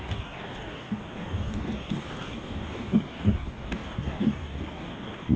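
Fast current rushing and splashing along the side of a canoe close to the microphone, with several heavier slaps of water against the hull, the loudest near the end.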